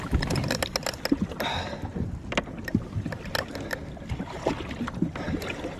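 Water slapping against the hull of a drifting jet ski, with many irregular small knocks and clicks.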